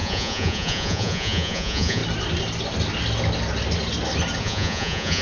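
Amazon parrot's claws and beak clicking and rattling on the wire bars of its cage as it climbs about, over a steady background rush with a low hum.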